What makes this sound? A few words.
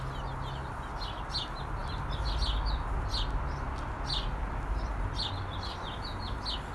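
bird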